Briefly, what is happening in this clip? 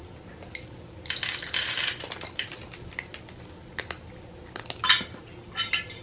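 Dry cat kibble rattling and clicking in a plastic treat-dispensing feeder as a cat paws at it to knock crunchies out: scattered sharp clicks.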